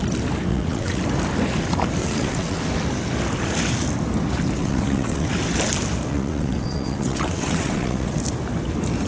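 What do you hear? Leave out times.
Harbour water lapping against the quay.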